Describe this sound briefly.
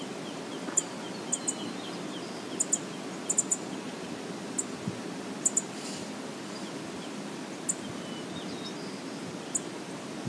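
River water flowing steadily, a constant rush, with many short, high-pitched ticks scattered through it.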